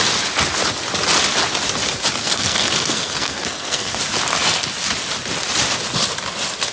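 Footsteps and rustling brush as people climb through dense undergrowth: dry leaves crinkling and twigs crackling underfoot, with an occasional sharp snap.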